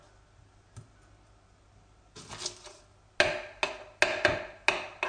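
Kitchen knife chopping an onion on a wooden cutting board: a few single cuts, then from about three and a half seconds in a run of sharp knocks of the blade on the board, roughly three a second.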